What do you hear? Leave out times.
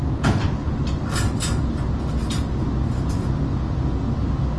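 Steady low mechanical hum, like running air-handling machinery, with scattered sharp clicks and taps of hand tools on the furnace's sheet metal and parts.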